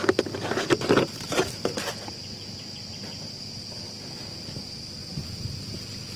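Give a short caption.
A steady, high insect drone.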